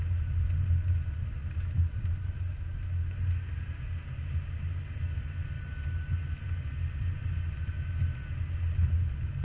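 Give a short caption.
Jeep driving on an off-road trail, its engine and drivetrain giving a low, steady sound that swells and eases slightly.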